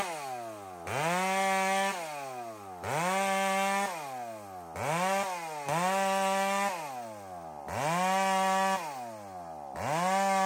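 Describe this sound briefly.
Two-stroke chainsaw bucking a thin downed log into short pieces.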